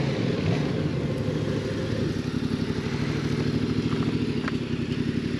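Motorcycle engine running steadily at low revs, with an even pulsing beat and no change in pitch.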